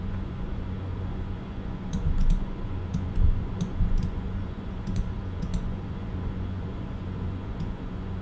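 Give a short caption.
Scattered computer mouse and keyboard clicks, about a dozen spread unevenly, over a steady low hum.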